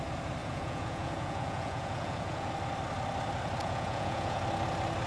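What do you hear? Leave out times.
Underfloor diesel engines of a JR Shikoku 2000-series tilting DMU running steadily while the train stands at a platform. It is a constant low hum with a steady whine above it, and it grows gradually louder.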